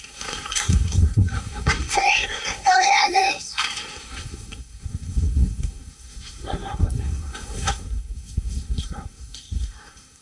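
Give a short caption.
Livestock bleating, a few wavering calls and one long falling call, over low gusts of wind rumbling on the microphone.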